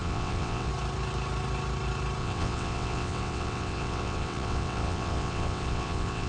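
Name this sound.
vehicle engine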